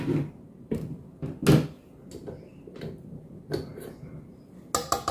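A few separate clunks as a stand mixer's wire whisk attachment is handled and taken off. From about five seconds in comes a fast, even run of ringing metal taps: the whisk being knocked against the stainless steel mixing bowl to shake off chocolate cake batter.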